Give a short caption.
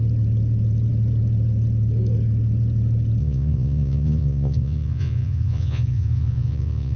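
A bass boat's motor running with a steady low hum, with a few brief faint voice sounds over it.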